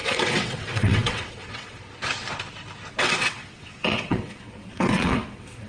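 Kitchen handling noises: a few sharp knocks and clinks of dishes, and short crinkling rustles of plastic cling film pressed over a glass bowl, the loudest rustle about four and a half seconds in.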